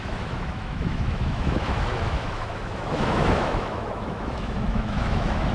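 Wind buffeting the microphone over small waves washing in the shallows, with a louder surge of water about two and a half seconds in.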